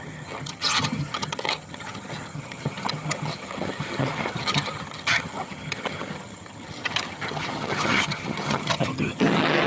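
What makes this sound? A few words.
rifle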